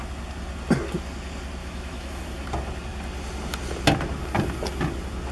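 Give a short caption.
Scattered knocks and clunks of an AR-15 rifle being handled and laid down on a pickup truck's metal tailgate.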